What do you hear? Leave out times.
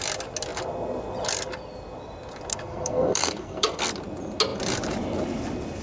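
A hand socket ratchet clicking in several runs as bolts are driven to fasten the plastic belt covers onto a riding mower's cutting deck.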